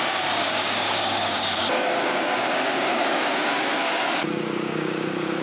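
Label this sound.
truck engine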